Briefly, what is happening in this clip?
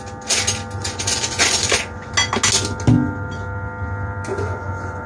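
Stainless steel bowl clinking and scraping against the rim of a large steel stockpot as blended melon is tipped and scraped into it.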